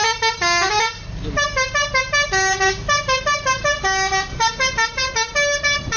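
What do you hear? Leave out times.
Basuri multi-tone 'telolet' horn on a tour bus playing a fast tune of short, quick notes.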